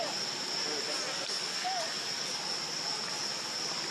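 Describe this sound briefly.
Forest insects droning steadily at one high pitch.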